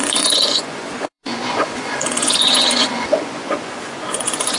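White wine poured from bottles into glass wine glasses: three short splashing pours, each lasting under a second.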